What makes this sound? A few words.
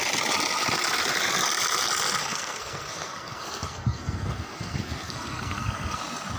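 spring water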